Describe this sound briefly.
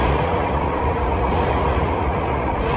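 Steady mechanical noise of a maintenance shop, with a faint constant hum running through it.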